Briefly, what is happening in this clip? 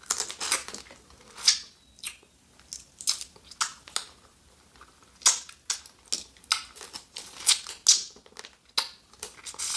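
Close-miked eating of boiled snow crab legs by hand: frequent short, sharp cracks and snaps of crab shell mixed with wet sucking and smacking mouth sounds, with a few longer slurps as meat is sucked from the shells.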